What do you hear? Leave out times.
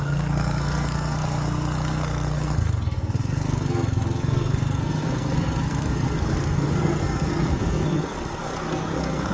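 Motorcycle engine of a tricycle (motorcycle with sidecar) running while under way, heard from the sidecar as a loud, steady, pulsing rumble that rises and falls a little with the throttle.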